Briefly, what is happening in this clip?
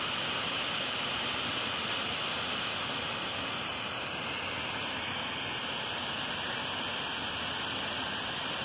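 Compressed air rushing steadily out of the open end of a fiber-optic duct during fiber blowing, a loud, even hiss. It is the airflow that carries the cable through the duct toward the handhole.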